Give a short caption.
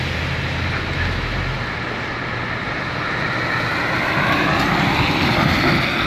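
Traffic on a wet street: car tyres hissing through water on the road.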